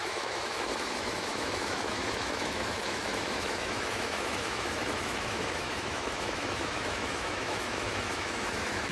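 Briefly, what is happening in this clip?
Chicken tocino boiling in water in a frying pan, a steady bubbling that keeps on evenly. This is the stage where the meat cooks through in water before any oil goes in.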